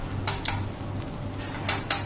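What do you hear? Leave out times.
Small metal spoon and fork clinking and scraping against a ceramic plate while cutting into a chocolate roll cake.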